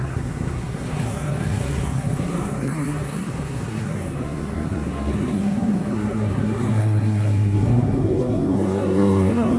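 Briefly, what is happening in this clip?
Road traffic crossing a bridge.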